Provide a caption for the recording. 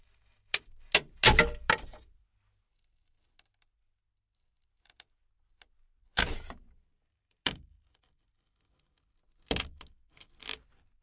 Tearing apart pieces of wood. Recorded with AT 2035.